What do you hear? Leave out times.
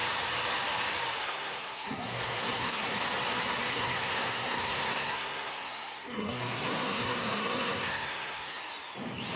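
Handheld power drill running at high speed as a blunted bit clears POR-15 coating out of the spot-weld holes in a steel cowl panel.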